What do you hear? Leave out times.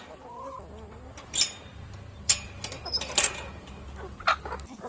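A flock of backyard chickens clucking all around.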